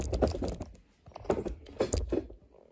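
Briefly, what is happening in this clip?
Handling noise.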